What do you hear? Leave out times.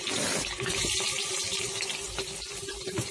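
Sliced onions sizzling in hot oil in a brass cooking pot, a steady hiss that slowly fades as the onions settle into the oil.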